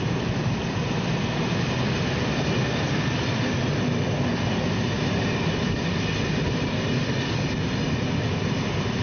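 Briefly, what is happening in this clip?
A rake of SNCF Corail Intercités passenger coaches rolling past at speed.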